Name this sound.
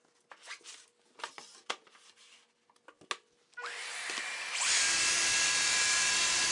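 track saw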